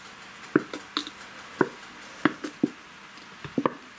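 Plastic squeeze bottle of yellow mustard being handled and squeezed over bread: a string of about ten short, irregular clicks and taps.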